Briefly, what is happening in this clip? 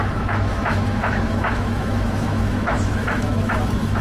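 Flat steel kebab skewers clinking against the metal rim of a charcoal grill as they are turned, about ten sharp clinks in two runs, over a steady low machine hum.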